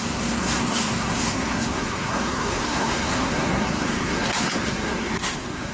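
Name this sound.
knife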